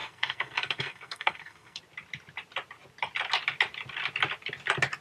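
Typing on a computer keyboard: quick runs of keystroke clicks, with a lull of about a second near the middle before a second run of typing.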